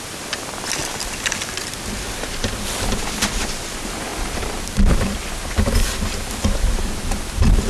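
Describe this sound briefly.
Rustling and scattered light clicks of movement close to the microphone.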